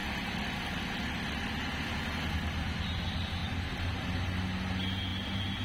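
Auto-rickshaw engine running steadily, a low hum with road and wind noise, heard from inside the open three-wheeler cab while riding in traffic.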